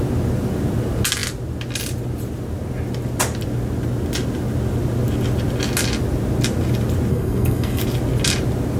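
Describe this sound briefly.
Brass discs and spacers of an Abloy Disklock clicking and clinking as they are hooked out of the lock core with a pick and dropped into a tray. Scattered light clicks sound over a steady low hum.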